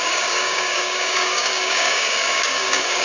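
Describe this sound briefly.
Fast-forwarded metal-shop noise: tool and metal-handling clatter running at high speed, busy and high-pitched.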